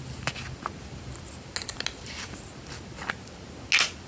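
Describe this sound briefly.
Small plastic containers being handled and opened: a scatter of light plastic clicks and taps.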